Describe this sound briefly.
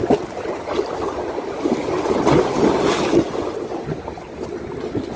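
Small sea waves washing and splashing against concrete breakwater blocks.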